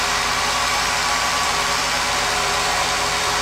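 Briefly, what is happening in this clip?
Home-movie film projector running: a steady whir of its motor and fan, with a constant hum.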